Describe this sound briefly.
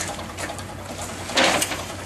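A long metal beam lowered onto shingle.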